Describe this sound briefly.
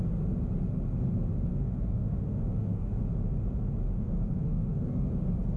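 Steady low rumble of a car driving at an even speed on a paved road, heard from inside the cabin: engine and tyre noise.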